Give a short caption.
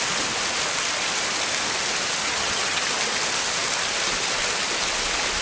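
Waterfall splashing steadily, a constant even hiss of falling water with water still running between the ice.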